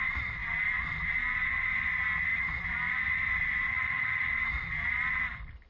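Small line-following robot's electric drive motors and gears whining steadily as it drives along the course, over a low rumble of its wheels on the floor, heard from a camera riding on the robot. The sound cuts out briefly about five and a half seconds in, then comes back louder.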